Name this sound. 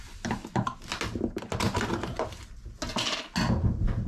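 drill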